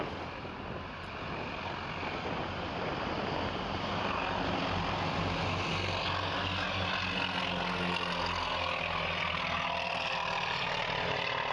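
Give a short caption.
Piston aircraft engine running steadily, heard from inside the aircraft as it taxis, with wind on the microphone.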